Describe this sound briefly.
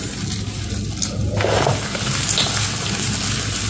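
Hands squeezing and sifting crumbled, gritty powder mixed with foil confetti and glitter, making a dense crunching and hissing with small crackles.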